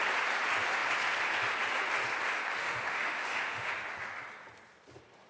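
Audience applauding, the applause dying away about four to five seconds in.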